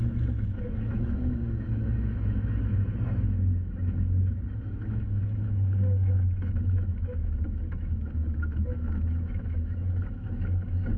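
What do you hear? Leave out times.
Joyner 1100 Sandviper sand rail's engine running steadily under load while driving through soft sand, heard from on board.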